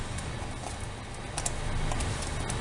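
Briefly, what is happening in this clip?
Thick pineapple jam cooking in a frying pan on an induction hob, with a steady low hum and scattered small ticks and pops.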